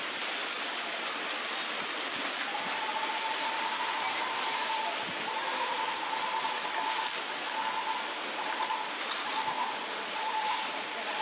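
Steady outdoor background hiss. About two and a half seconds in, a thin, steady high tone comes in and later breaks up, with a few faint clicks.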